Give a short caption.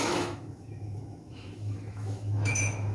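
Kitchen handling sounds: three short spells of knocking and clatter as dishes and utensils are moved about on a counter, over a steady low hum.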